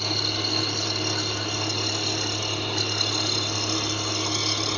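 Tormach PCNC 1100 CNC mill's spindle running with an end mill cutting a hole in a metal bracket: a steady machining noise with a low hum and a high whine.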